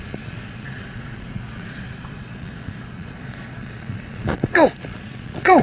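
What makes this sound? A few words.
footsteps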